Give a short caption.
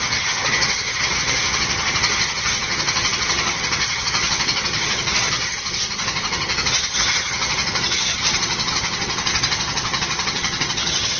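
A pump engine running steadily under a constant rush of gravel and water pouring from a pipe onto a gravel pile, with shovels scraping through the stones.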